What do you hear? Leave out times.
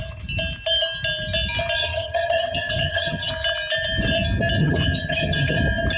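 Cattle bells clanking continuously and irregularly as the cattle walk, their metallic ring holding on steadily.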